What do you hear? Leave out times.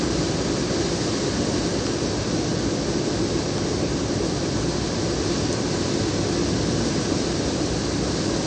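Steady road, tyre and engine noise inside a car's cabin at highway speed.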